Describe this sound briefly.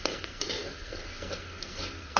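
Garlic and onion sizzling as they sauté in a stainless steel wok, stirred with a metal ladle that scrapes and clinks against the pan several times.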